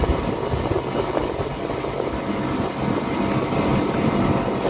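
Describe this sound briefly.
Outdoor unit of a Sharp AH-PR13 R22 air conditioner running, a steady low mechanical hum, while the weakly cooling system is being topped up with R22 refrigerant.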